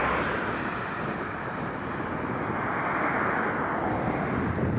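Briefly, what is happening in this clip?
Boeing 737-700's CFM56 turbofan engines running at taxi power as the jet turns to line up on the runway, a steady distant jet rush mixed with wind buffeting the microphone.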